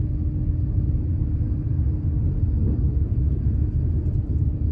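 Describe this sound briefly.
Steady low rumble of an LNER Azuma train running at speed, heard from inside the passenger carriage, with a constant hum just above the rumble.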